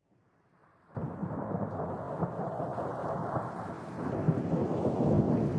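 Wind buffeting the camera's microphone: a loud, even rushing noise with no tones in it, which fades in faintly and then jumps up about a second in.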